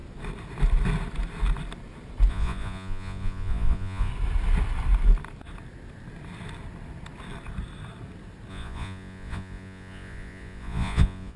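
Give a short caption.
Skis hissing and crunching over snow while towed on a rope.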